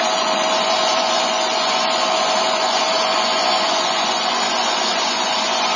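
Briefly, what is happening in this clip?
INGCO electric paint spray gun running steadily: its motor unit gives a constant whine, with the hiss of air and paint spraying from the gun's nozzle.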